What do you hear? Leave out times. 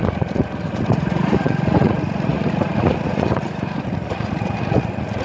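Small motorcycle engine running while the bike rides a rutted, stony dirt track, with scattered knocks and rattles as it goes over the bumps.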